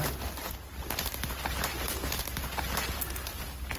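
Footsteps through forest undergrowth: an irregular crackle of dry leaves and twigs underfoot, with one sharper snap about two seconds in.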